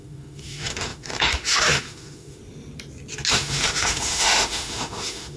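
Paper pages of a picture book being turned, rustling and sliding in two bursts about two seconds apart.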